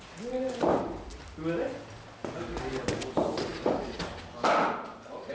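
Indistinct voices with several sharp knocks of cricket balls in indoor practice nets, the loudest about three-quarters of the way through.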